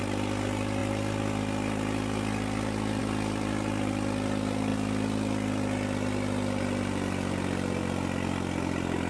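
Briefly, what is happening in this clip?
Modified New Holland tractor's diesel engine running hard under load as it drags a weighted harrow through sand.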